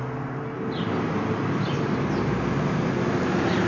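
Road traffic noise: a steady rumble and hiss that grows gradually louder over the few seconds, as of a vehicle approaching.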